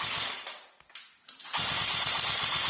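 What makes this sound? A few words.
airsoft gun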